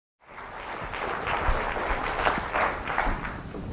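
Audience applauding, starting suddenly about half a second in and thinning out near the end.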